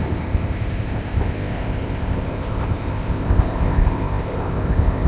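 Running noise of a city bus heard from inside the passenger cabin: a steady low rumble of engine and road, growing a little louder over the last few seconds.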